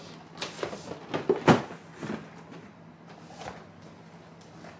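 Cardboard product boxes knocking and scraping against each other as one is pulled off a stacked pile: a cluster of knocks and rustling starting about half a second in, the loudest knock near two seconds, then a few fainter bumps.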